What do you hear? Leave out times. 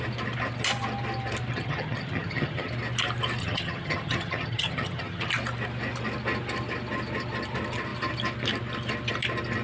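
Wet mouth sounds of grapes being bitten off a hanging bunch and chewed: irregular smacks and sharp clicks over a steady low hum.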